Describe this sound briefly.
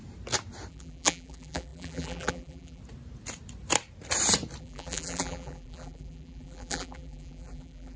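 Scissors snipping through layered, folded printer paper in short, uneven cuts, with paper rustling as the sheets are handled.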